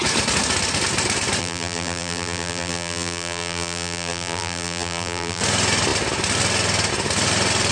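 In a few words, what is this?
snowblower engine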